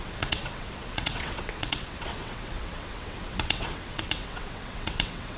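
Computer keyboard keys clicking irregularly, about a dozen short taps, many in quick pairs, over faint room hiss.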